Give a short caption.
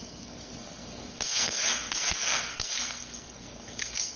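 Ruger 10/22 semi-automatic .22 LR rifle firing Remington subsonic rounds, each shot a sharp pop.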